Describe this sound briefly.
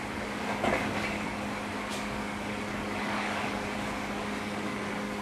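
Steady hum and rumble of equipment inside a JR 103 series electric train car.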